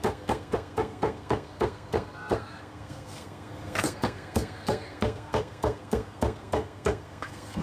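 Heavy Chinese cleaver chopping char siu (barbecued pork) on a thick round wooden chopping block: quick, even chops about four a second, a pause of about a second near the middle, then a second run of chops that stops shortly before the end.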